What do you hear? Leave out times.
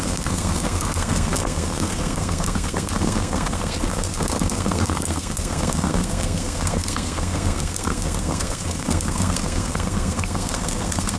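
Campfire crackling: irregular sharp pops and snaps over a steady low rumble of burning.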